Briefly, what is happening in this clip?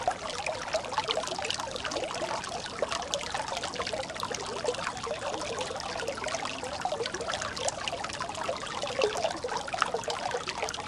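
Brook babbling steadily: a dense, unbroken run of small trickles and gurgles of running water.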